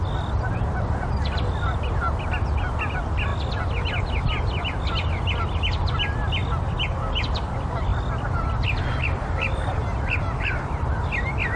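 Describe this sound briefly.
Small songbirds chirping in quick repeated trills over a steady low hum.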